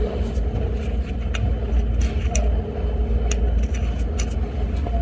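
Light, irregular metal clicks and ticks as the finial tip of a brass ball bearing hinge is handled by hand and fitted back onto the top of the hinge knuckle. A steady low hum runs underneath.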